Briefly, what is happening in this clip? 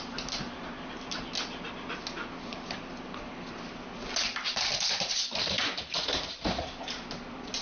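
Doberman puppy and a larger dog playing on a hardwood floor: claws clicking and scrabbling, bumps, and short bursts of dog vocalizing.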